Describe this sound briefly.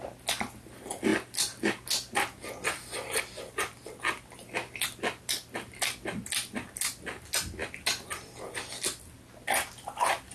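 A person biting and chewing crispy Goobne chicken.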